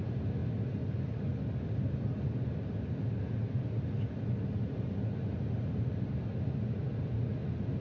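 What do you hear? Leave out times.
Steady cockpit noise of an Airbus A321 airliner descending on final approach: an even low rumble of airflow and engines heard from inside the flight deck.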